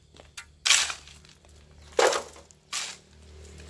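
Shovel blade scraping into a pile of soil and rubble, three strokes: one about a second in, a louder one just after two seconds, and a short one near three seconds.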